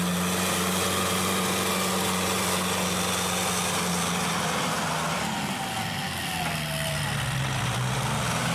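Kubota farm tractor's diesel engine running steadily under load while driving a rotary tiller through soil. Its pitch sags about five and a half seconds in and picks up again near the end.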